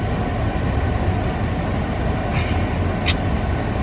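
Steady engine and road rumble inside the cabin of a moving vehicle.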